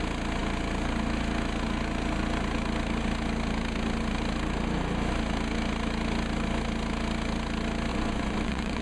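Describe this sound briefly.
Woodland Mills HM130MAX portable bandsaw mill's gas engine running steadily.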